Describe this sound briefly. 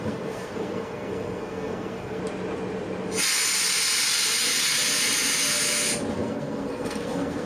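Passenger train running along the track, heard from the driver's cab: a steady rumble and hum with scattered sharp clicks from the wheels on the rails.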